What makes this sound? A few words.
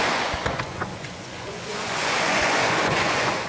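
ocean waves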